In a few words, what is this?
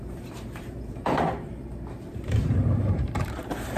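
handling noise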